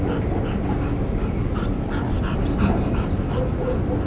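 Large dog panting in quick, regular breaths, with a faint high whine about three seconds in.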